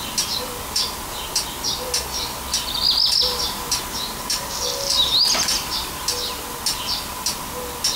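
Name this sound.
clock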